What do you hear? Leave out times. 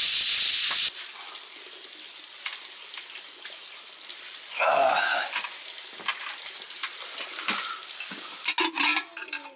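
Food cooking in a pan over a fire: a sizzle with small clicks and scrapes of stirring.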